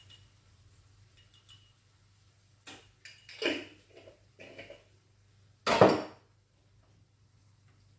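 Kitchen handling sounds: a small glass jar of chili flakes and utensils knocking and clinking against a bowl. There are a few light knocks about two and a half to four and a half seconds in, then one louder clunk about five and a half seconds in.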